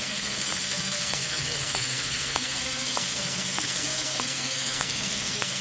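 Paper single-cylinder air engine with a large flywheel running on compressed air: a steady high hiss of escaping air, with a light click repeating roughly every half second.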